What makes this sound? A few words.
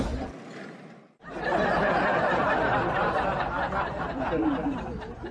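laugh track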